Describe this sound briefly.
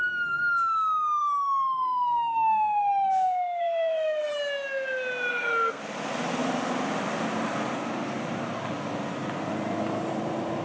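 Fire truck siren holding a steady high wail.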